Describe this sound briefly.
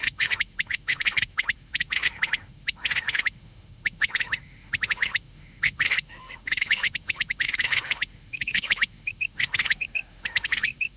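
Quail calling.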